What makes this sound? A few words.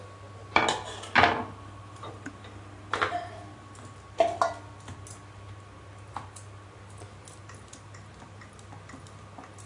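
kitchen utensils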